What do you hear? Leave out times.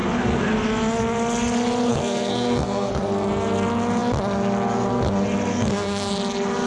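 A pack of BTCC touring cars, with turbocharged 2.0-litre four-cylinder engines, accelerating hard out of a hairpin. Several cars rev up through the gears at once, their pitch rising and dropping back at each upshift, one car after another.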